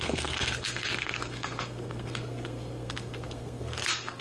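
A stiff holographic plastic potting mat being rolled up by hand, the sheet crackling and clicking, busiest over the first two seconds. One sharp click stands out about four seconds in.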